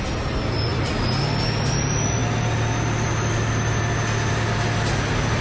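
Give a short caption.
Tank engine running steadily, a heavy low drone with a thin high whine gliding above it.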